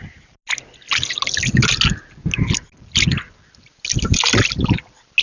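Hands splashing and squelching in shallow muddy water while scooping up wet mud from the bottom, in a series of irregular splashes and sloshes.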